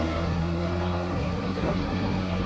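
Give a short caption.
Motorcycle engine running steadily while riding.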